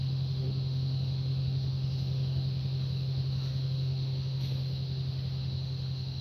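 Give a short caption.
A small engine drones at a steady, even speed, with a faint steady high-pitched tone running above it.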